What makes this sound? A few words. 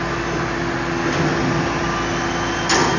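machinery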